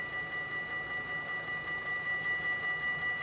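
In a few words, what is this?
crossing bell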